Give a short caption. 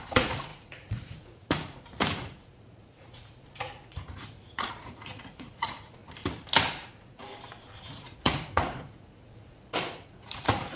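Irregular sharp clicks, snips and knocks of hand cutters and pliers working inside a DVD player's metal chassis as wire is cut and pulled out for scrap, with small parts rattling against the sheet metal.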